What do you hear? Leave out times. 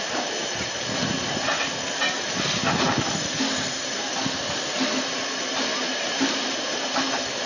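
LNER A3 Pacific steam locomotive Flying Scotsman standing at rest, steam hissing steadily.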